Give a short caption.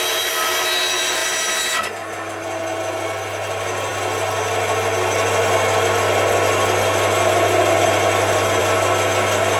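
A band saw cutting wood: a steady machine hum under a hiss of sawing and several fixed high ringing tones.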